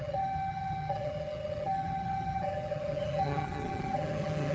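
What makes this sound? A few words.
crossing siren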